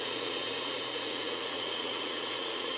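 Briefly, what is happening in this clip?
HOMEJOY 5-speed electric hand mixer running unloaded in the air with its two beaters spinning: a steady high motor whine and whir.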